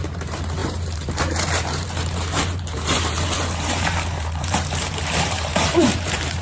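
Packaging crinkling and rustling in irregular bursts as items are handled and pulled from a cardboard box lined with paper shred.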